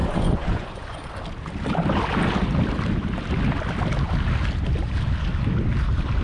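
Wind rumbling on the microphone over sea water splashing and lapping around a kayak, with louder splashes near the start and about two seconds in.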